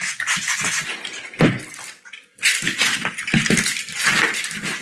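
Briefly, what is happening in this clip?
Collie puppies scuffling and wrestling on a hard floor: a busy patter of claws clicking and scrabbling, with short scrapes and knocks.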